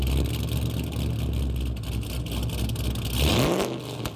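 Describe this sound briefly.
A 2008 Ford Mustang Bullitt's 4.6-litre V8 is running through long-tube headers, an X-pipe, muffler-delete straight pipes and Hot Rod cams. It starts up and settles into an idle. Three quick revs are blipped.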